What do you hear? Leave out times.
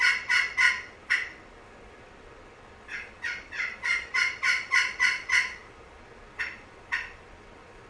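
Osage orange scratch box turkey call worked with an Osage striker, giving turkey-like notes. Scattered single notes alternate with three fast runs of many quick notes.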